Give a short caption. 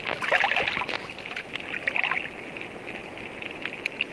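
Shallow seawater sloshing and splashing in irregular bursts, stirred by someone moving through it.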